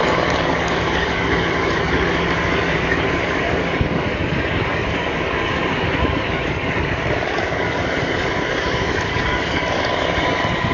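A vehicle engine running steadily, a constant drone with a low hum that drops out a little before the middle.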